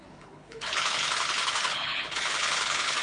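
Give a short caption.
Battery-powered camouflage toy pistol firing with a loud, fast rattling machine-gun sound, in long bursts broken by several short pauses.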